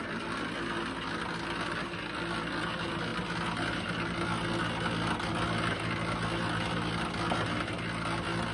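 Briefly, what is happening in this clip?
A converted cement-mixer drum sifter switches on and runs steadily. Its motor hums while the turning drum tumbles dried cow-manure chunks and golf balls against the screen, a grainy rattle over the hum.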